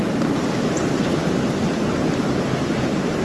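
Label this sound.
wind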